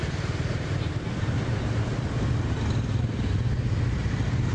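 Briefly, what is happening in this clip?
Motorcycle engine running steadily while riding, with an even rapid firing pulse under a broad rushing noise.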